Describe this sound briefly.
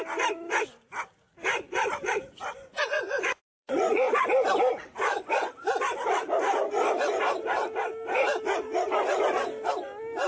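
An Alaskan Malamute singing: long drawn-out howling calls that bend in pitch, several times, over a crowd of dogs barking and yipping.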